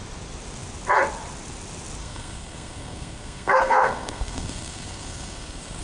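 A dog barking at the water as he plays in a hose spray: one bark about half a second in, then two quick barks near three and a half seconds in, over the steady hiss of the garden hose spraying.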